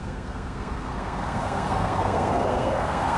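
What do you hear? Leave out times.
A road vehicle passes.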